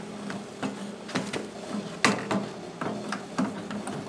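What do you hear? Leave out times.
Metal clicks and knocks of a pasta machine's ravioli attachment being handled and clicked into place.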